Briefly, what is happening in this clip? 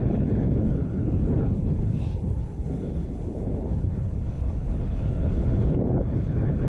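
Airflow buffeting the camera's microphone in paraglider flight: a loud, steady low rushing and rumbling of wind.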